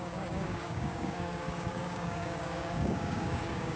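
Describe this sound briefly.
DJI Phantom 3 Professional quadcopter's four brushless motors and propellers buzzing in flight, shifting in pitch as it comes down to land on concrete.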